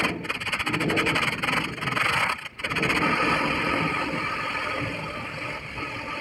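Tyre buffing: an electric buffing machine's rasp grinds rubber off a tyre as it turns, stripping the old tread to prepare the casing for retreading. On the lugged tractor tyre the scraping pulses rapidly as the lugs pass the rasp. After a break about two and a half seconds in, the grinding on a smooth casing runs steadier.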